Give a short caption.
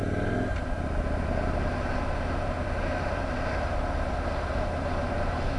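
2011 Victory Kingpin's 106-cubic-inch V-twin engine running on a ride.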